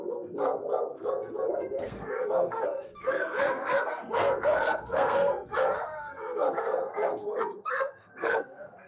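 Dogs barking in shelter kennels, one bark after another with little pause, loudest in the middle and thinning out near the end.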